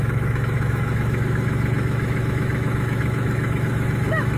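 Compact tractor's engine idling steadily, a low, even hum.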